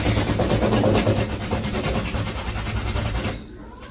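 Shaving brush working lather, a steady wet scratchy swishing of rapid brush strokes that stops about three and a half seconds in.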